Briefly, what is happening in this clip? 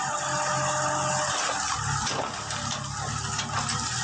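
Yanmar mini excavator's diesel engine running steadily while its hydraulic arm is worked.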